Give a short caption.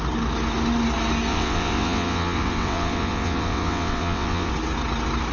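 Heavy diesel engines of a Cat 320 excavator and a stuck dump truck running steadily while the excavator's bucket pushes the truck out of the mud.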